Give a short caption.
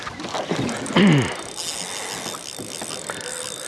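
Steady wind and water noise around a small open boat.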